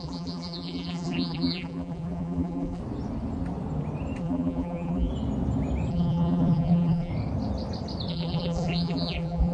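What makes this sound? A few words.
songbird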